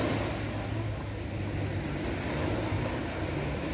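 Small sea waves breaking and washing up a sandy shore, loudest at the start as a wave runs in, over a low steady rumble.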